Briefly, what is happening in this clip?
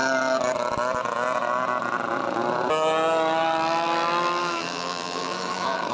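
Several radio-controlled racing powerboats with modified two-stroke chainsaw engines running at once.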